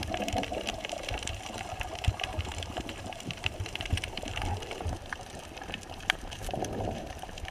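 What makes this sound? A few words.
underwater water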